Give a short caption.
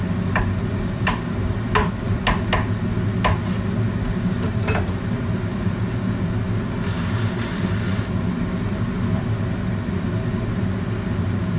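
Kitchen range hood fan running with a steady low hum, over scattered clicks and knocks of a knife on a wooden cutting board.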